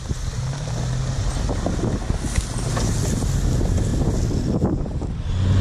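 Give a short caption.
Off-road 4x4 engines working on a loose slag heap, a steady engine hum with scattered crackles.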